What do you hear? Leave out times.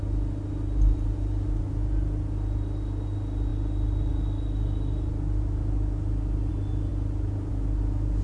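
Steady low hum and rumble from a running machine, with a few faint clicks.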